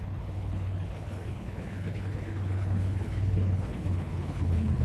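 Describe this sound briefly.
City street traffic.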